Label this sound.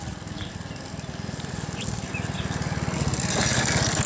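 engine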